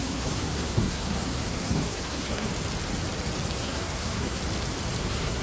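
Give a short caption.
Steady rain with thunder.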